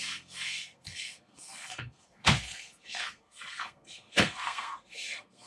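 Flat sheet mop pushed back and forth over a wood-effect floor: short swishing rubs about twice a second, with a couple of sharper knocks as the mop head hits or skids.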